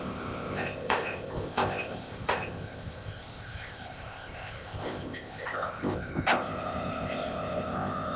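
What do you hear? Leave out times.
Band sawmill running with a steady mechanical hum and whine whose pitch shifts a few times. Sharp knocks and clatter of heavy wood come through now and then.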